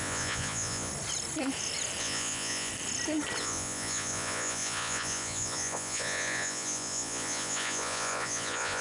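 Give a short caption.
Insects chirping in a steady, fast, even pulse, with a few sharp clicks and knocks on top.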